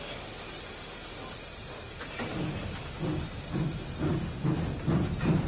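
Steam locomotive 80039, a class 80 tank engine, hissing steam as it pulls away. About halfway through, a low rhythmic beat of two or three a second sets in as the train gets rolling.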